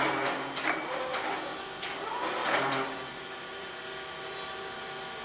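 Chevalier FSG-1224AD automatic surface grinder running with a steady machine hum. Louder rushing swells come in the first second and again near three seconds in.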